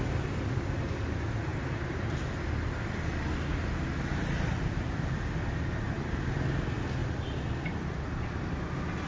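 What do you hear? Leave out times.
Street traffic: motor scooters and cars passing on a busy road, a steady rumble of engines and tyres with passing swells now and then.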